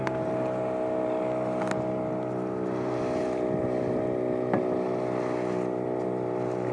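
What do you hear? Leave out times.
A small fishing boat's motor runs steadily underway with an even, unchanging note.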